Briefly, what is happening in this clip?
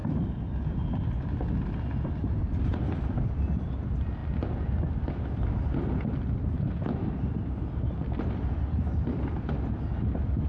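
Neighbourhood fireworks and firecrackers going off all around.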